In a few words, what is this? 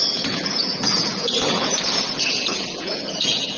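basketball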